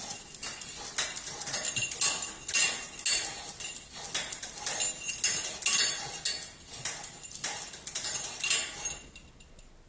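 Beagle puppy scrabbling and pushing under a wrought-iron plant stand after a ball: a fast, irregular run of clicks and knocks that stops shortly before the end.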